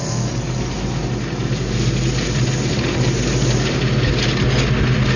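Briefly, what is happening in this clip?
A Stihl BR 800 two-stroke backpack leaf blower and a ZT1 50 zero-turn mower mulching leaves, running together as a steady engine drone with a rushing air hiss.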